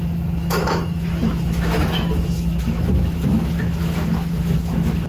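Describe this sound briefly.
Restaurant room tone: a steady low hum with a few short knocks and clinks.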